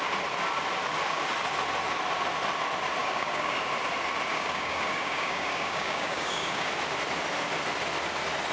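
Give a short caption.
Delhi Metro train pulling into an underground station and slowing to a stop.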